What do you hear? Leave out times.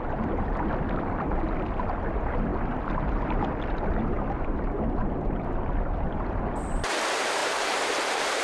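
Running stream water. First a muffled, low rushing.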